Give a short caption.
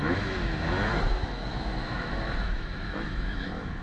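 Motocross bike engine revving up and down again and again as it is ridden round the track, its pitch rising and falling with each burst of throttle, over a steady low rumble.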